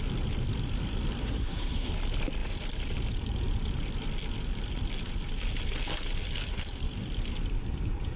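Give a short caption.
Carraro 062 road bike's thin tyres rolling over a loose gravel and dirt track: a steady rumble of crunching stones, with scattered sharp clicks and rattles from the bike jolting over the rough surface.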